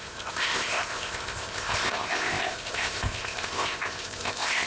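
Spatula stirring and scraping chunks of curry-seasoned goat meat around a nonstick pan, with a low sizzle of the meat frying and irregular scrapes and knocks.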